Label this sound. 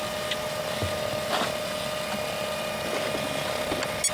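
handling noise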